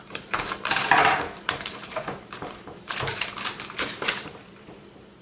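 Irregular clicks and taps of hard plastic as a small fan and its cable are pushed into a motherboard's plastic armor cover, with crinkling of a foil anti-static bag. The busiest handling comes about half a second in, and it dies down near the end.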